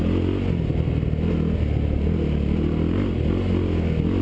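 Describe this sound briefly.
Yamaha YFZ450 quad's single-cylinder four-stroke engine running under way, its pitch rising and falling as the throttle is opened and eased off.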